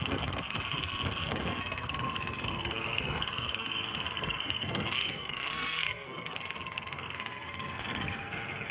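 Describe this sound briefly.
Losi 5B buggy's Scott Finlay 34cc reed-case two-stroke gas engine revving, its pitch rising and falling again and again as the throttle is worked.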